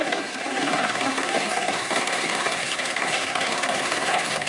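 ŻEFAM DVBA electric wood chipper-shredder running, a loud, steady, dense fast rattle, while its feed conveyor carries a clump of material toward the intake.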